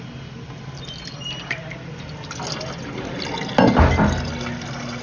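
Water running from an Elkay ezH2O bottle-filling station into a stainless-steel water bottle, with a sudden thump about three and a half seconds in, then a steady hum as the stream runs.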